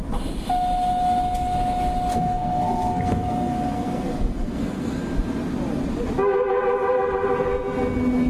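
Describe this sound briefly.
Running noise inside a Kita-Osaka Kyūkō 9000-series subway train travelling through a tunnel: a steady rumble with air-conditioning noise.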